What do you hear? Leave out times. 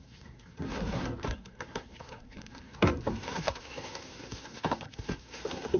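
Rummaging through plastic wheelie bins of bagged garbage and recycling: plastic bags rustling, with several knocks and clatters of containers against the bins.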